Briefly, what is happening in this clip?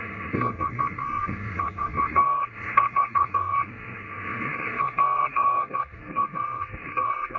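Morse code (CW) from a transceiver's speaker: a single tone of about 1 kHz keyed on and off in dots and dashes over steady receiver hiss.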